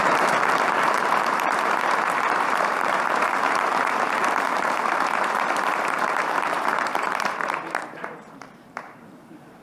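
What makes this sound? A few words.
applause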